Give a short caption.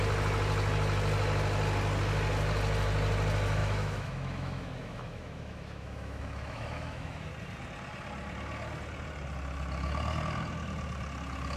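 Nuffield diesel tractor engine running.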